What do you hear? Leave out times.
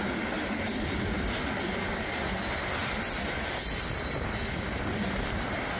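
Loaded-style coal gondola cars of a freight train rolling steadily past at close range, steel wheels rumbling and clacking over the rails and crossing.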